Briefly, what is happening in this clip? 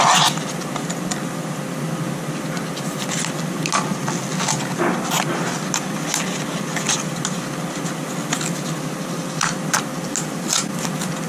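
Scattered small plastic clicks and taps from handling a DJI Mini 2 drone, its arms and propellers being moved by hand, over a faint steady hiss.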